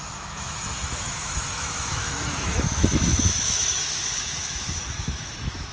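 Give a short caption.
Electric ducted fan of an RC jet whining during a fast close pass overhead.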